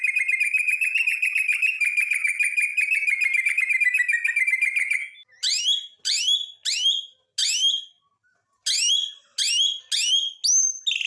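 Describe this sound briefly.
Male white-rumped shama singing: a run of sharp whistled notes sweeping up and down.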